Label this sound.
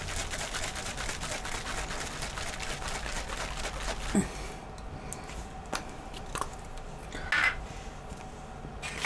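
aerosol can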